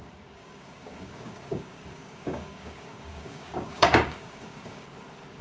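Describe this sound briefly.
Compound miter saw cutting a wooden board.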